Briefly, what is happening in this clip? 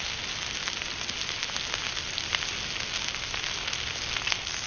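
Meat frying on a hot stone over a fire: a steady hissing sizzle with crackles, changing abruptly several times as if shots were cut together.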